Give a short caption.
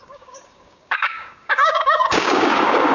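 Gould's wild turkey gobbling several times, each gobble a quick rattling burst of pulses.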